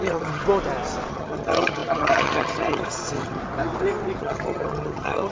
Plaça dels angels, MACBA
In front of the contemporary art museum, where skaters enjoy at all times of their own art.